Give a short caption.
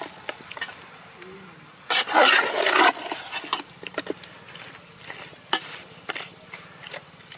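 A slotted metal spoon stirring chicken pieces in an aluminium pot, in several short bursts of scraping with clicks and knocks of the spoon against the pot.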